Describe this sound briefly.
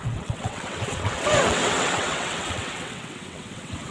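Small waves washing up on a sandy beach.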